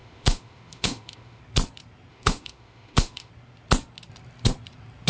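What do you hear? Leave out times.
Small clicks and rustles of hands unplugging wire connectors and handling the plastic chassis and circuit boards inside a direct-drive turntable, over a steady low hum.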